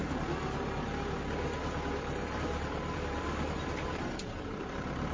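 Tractor diesel engine running steadily, heard close up from the driver's seat, with a short click about four seconds in.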